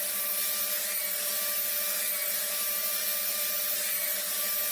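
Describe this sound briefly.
An electric compound miter saw's motor runs with a steady high whine, dipping slightly now and then as the blade bites into wooden stretcher bars.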